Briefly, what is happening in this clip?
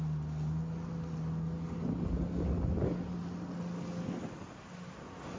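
Jet ski engine running at a steady cruising speed, a constant hum.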